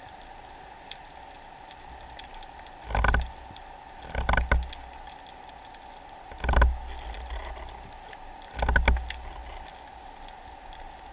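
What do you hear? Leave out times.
Underwater sound picked up through a camera housing on a speargun: a steady hum.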